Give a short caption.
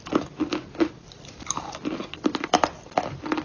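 Close-miked biting and chewing of dry clay chunks.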